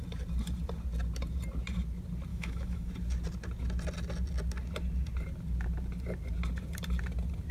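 Soldering iron held on a wire joint at a battery cell terminal: scattered faint ticks and crackles over a steady low hum. The iron is too low in wattage to flow the solder properly.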